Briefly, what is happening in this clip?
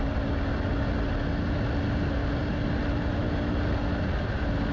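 Adventure motorcycle riding on a dirt road, its engine running under wind and road noise.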